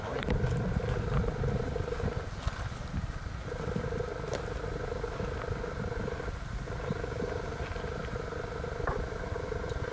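A small motor droning at a steady pitch in three long stretches with short breaks, over a constant low rumble.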